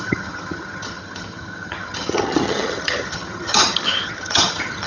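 Light metallic clicks and scraping of an Allen key tightening the cable anchor bolt on a bicycle V-brake arm, followed by several separate sharp clicks spaced about half a second to a second apart.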